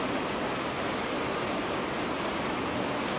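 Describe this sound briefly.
River water rushing over stones in a shallow, rocky riverbed, a loud, steady rush that does not change.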